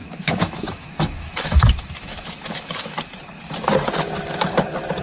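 Scattered knocks and thumps from movement in a small fishing boat, the loudest a dull thud about one and a half seconds in, over a steady high insect buzz.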